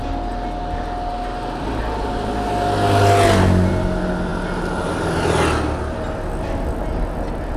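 A motor vehicle passing close by, loudest about three seconds in, its engine note dropping in pitch as it goes past. A second, lighter pass-by follows about two seconds later.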